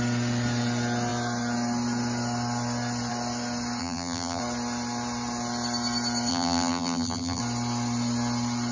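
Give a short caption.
A steady low hum with a ladder of overtones and a constant high hiss above it, running unchanged.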